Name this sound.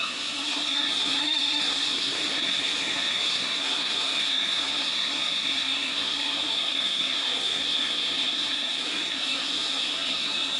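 electric motor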